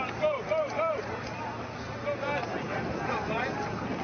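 Distant voices shouting and calling out on an open sports ground over steady background noise, with a run of short calls in the first second or so.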